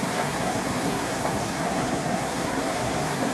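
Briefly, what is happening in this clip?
Steady fan noise with a faint steady hum, such as a kitchen fan running.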